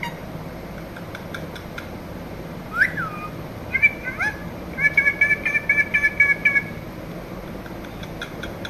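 Rose-ringed parakeet giving whistled calls: short chirps at the start, a swooping glide a little before halfway, then a fast run of short chirps, with quieter chirps near the end.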